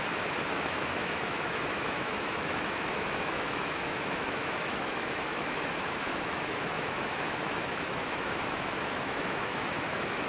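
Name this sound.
rain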